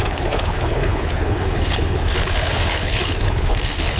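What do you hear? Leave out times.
Large conventional trolling reel being cranked, its gears and ratchet clicking steadily as line is wound in against a hooked fish, over a low steady rumble.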